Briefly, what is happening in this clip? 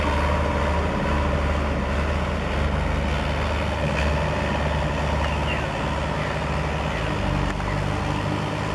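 Diesel engines of a Bobcat S130 skid-steer loader and a JCB backhoe loader running as the machines work.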